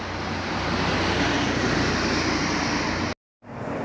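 Loud, steady rushing noise of road traffic close by. It cuts off abruptly about three seconds in, and quieter road-side noise follows.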